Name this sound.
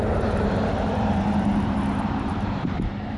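engine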